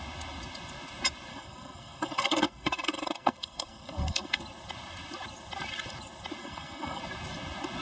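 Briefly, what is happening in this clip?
Hammer tapping on the wooden handle of a hand drill.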